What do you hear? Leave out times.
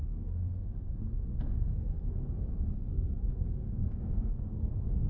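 A car driving along a city road.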